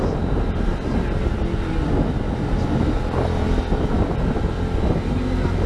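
Motorcycle engine running steadily as it is ridden, with wind noise on the microphone.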